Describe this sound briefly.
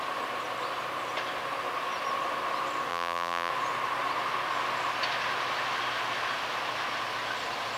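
WDP4D diesel-electric locomotive approaching in the distance, its engine giving a steady, even drone.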